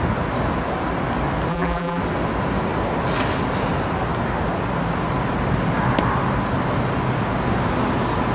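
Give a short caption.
Steady outdoor street ambience.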